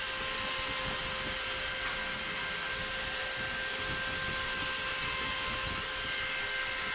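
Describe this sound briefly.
Steady hum and whine of running machinery, with several high tones held level over a rushing noise.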